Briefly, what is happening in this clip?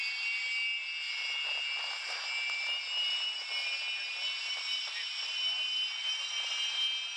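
Twin Saturn/Lyulka AL-31F turbofans of a Sukhoi Su-27UB taxiing: a steady rushing jet noise with a high, multi-toned turbine whine on top.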